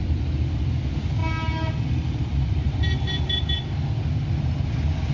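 Old cars and motorcycles driving past with a steady, low engine rumble. A vehicle horn toots once, about a second in, then four short, high-pitched horn beeps come quickly one after another around two and a half seconds in.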